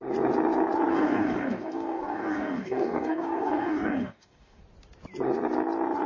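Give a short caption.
A dromedary camel calling in long, loud, falling groans, two runs of them with a short pause between.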